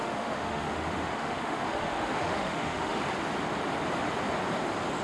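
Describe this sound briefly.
Ocean surf breaking and washing over rocks along a cobble shore, a steady rushing with no distinct separate events.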